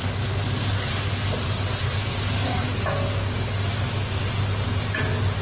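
Chopped onion, garlic and ginger frying in oil in a large stainless steel stockpot, sizzling steadily while a wooden spoon stirs and scrapes through it, over a constant low hum. Near the end comes a single sharp knock as the spoon is set down against the pot.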